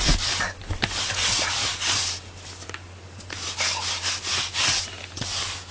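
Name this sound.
brush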